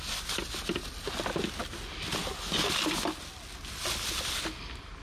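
Scattered knocks and clatter with short bursts of rustling, as items are handled and moved about; the loudest rustling comes a little before three seconds in.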